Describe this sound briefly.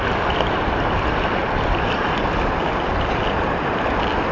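Steady rushing noise of wind buffeting the microphone and river water flowing over a rock ledge.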